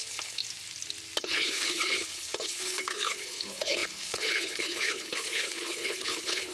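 Minced garlic sizzling in hot oil in a steel wok, stirred and scraped with a metal spatula. The sizzle grows louder about a second in, and the spatula clinks sharply against the wok several times.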